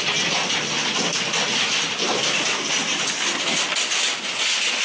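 Sheep hooves clattering and trampling on a loading ramp and truck deck as a mob of sheep runs aboard, a dense, continuous patter of small knocks.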